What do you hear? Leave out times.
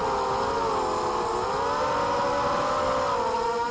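Quadcopter with four DYS BE1806 2300kv brushless motors spinning HQ 4045 bullnose props, running with a continuous whine whose pitch rises and falls with the throttle.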